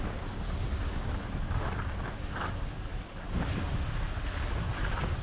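Wind rushing over the microphone while skiing downhill, with a few brief hissing swishes of skis turning on the snow.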